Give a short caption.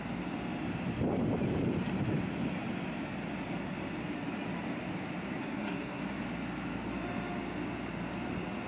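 JCB 3DX backhoe loader's diesel engine running steadily under digging load while the backhoe arm works the bucket in a drain trench.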